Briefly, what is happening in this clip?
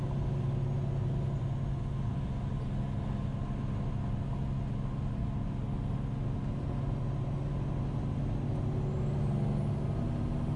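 Straight-piped Peterbilt 389's diesel engine pulling steadily under way, heard from inside the cab as a loud, deep drone.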